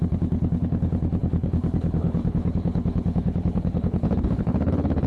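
Kawasaki Ninja motorcycle engine running at low road speed, its exhaust pulsing evenly, with the revs rising a little about four seconds in.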